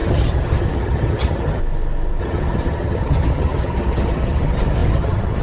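Steady interior noise of a Scania CN280UB city bus, a low engine rumble with a few short rattles of the cabin fittings.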